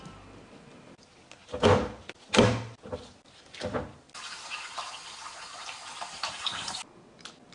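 A few loud knocks and clunks in a stainless steel kitchen sink, then a kitchen tap running for about three seconds over raw beef in a steel bowl, cutting off abruptly. Faint clicks follow near the end.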